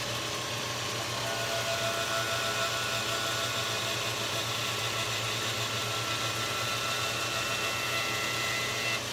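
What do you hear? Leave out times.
Electric motor of a shop machine running steadily.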